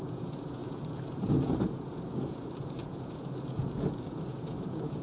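Cabin noise of a Renault Zoe electric car driving in the rain: a steady low rumble of tyres on wet road and rain on the car, swelling briefly about a second in.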